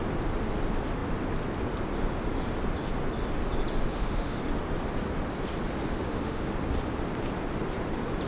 Mukinje, Plitvička Jezera, Croatia - I walk through the forest, footsteps in the snow, birds singing
I walk through the forest, footsteps in the snow, birds singing
23 January 2021, 16:34